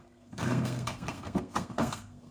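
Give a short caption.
Fridge door being opened and shut while items are handled inside.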